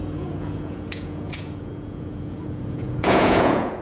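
Test-firing of a newly made pistol into a sand backstop: two faint clicks, then a single loud gunshot about three seconds in that rings briefly and dies away.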